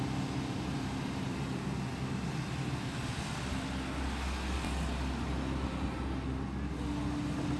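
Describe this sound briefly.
Tracked hydraulic excavator's diesel engine running steadily while the boom, arm and swing are worked.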